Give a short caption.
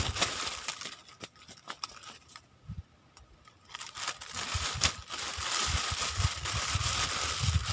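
Crinkling, rustling handling noise close to the microphone, with a quieter lull between two busier spells.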